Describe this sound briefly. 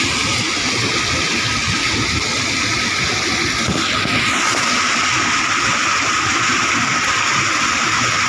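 Steady rush of water flowing out of a concrete culvert.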